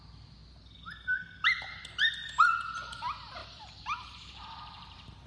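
Corgi puppy yapping: about six short, high-pitched barks in quick succession starting about a second in, with a fainter whine before and after.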